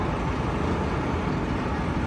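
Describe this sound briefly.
Continuous carbonization furnace line running: a steady, unbroken machinery noise from its electric drive motors and conveyors.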